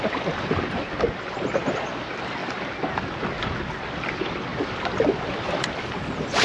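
Small wind-driven waves lapping against a bass boat's hull, with wind on the microphone and scattered small splashes and clicks. A brief louder burst comes near the end.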